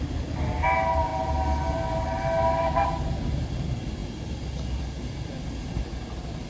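No.6 Samson, a 15-inch-gauge steam locomotive, sounding its whistle in one blast of about two seconds, several notes at once, over a low steady rumble.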